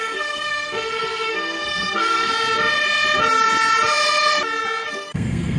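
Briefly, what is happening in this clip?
Fire engine siren sounding.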